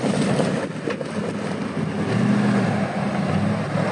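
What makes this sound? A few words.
truck engine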